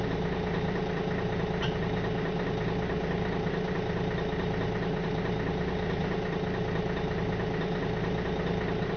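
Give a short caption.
Mercedes-Benz Citaro O530G articulated bus's diesel engine idling steadily, with a regular low pulse in its hum.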